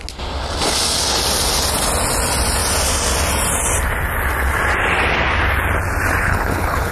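A pyrotechnic smoke bomb catching with a couple of sharp clicks, then hissing steadily as it burns and pours out smoke from about half a second in.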